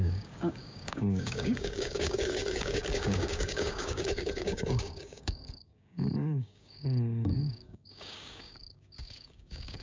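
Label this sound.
cricket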